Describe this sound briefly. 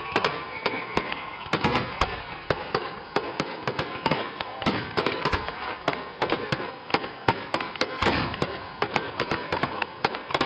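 Aerial fireworks bursting in quick succession.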